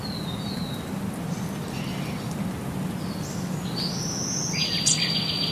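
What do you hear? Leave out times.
Small songbirds chirping.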